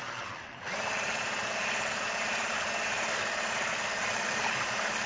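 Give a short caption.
Electric hand mixer whipping thickened cream: a few clicks.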